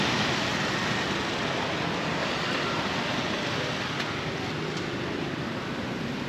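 Steady street ambience: a continuous hiss and rumble of passing traffic and general bustle, with no clear single event standing out.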